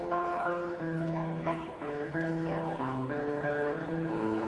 Zuoying Station - Buskers
In the MRT station hall, Sony ECM-MS907, Sony Hi-MD MZ-RH1